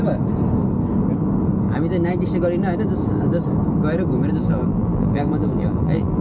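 Steady low rumble of road and engine noise inside a moving car's cabin, with people talking over it.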